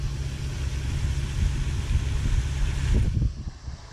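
A motor running steadily with a low hum, which dies away about three seconds in, followed by low wind rumble on the microphone.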